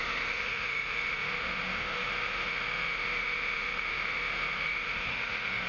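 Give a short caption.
Onboard sound of an Align T-Rex 500 electric RC helicopter in flight: a steady whine from the motor, gears and spinning rotor.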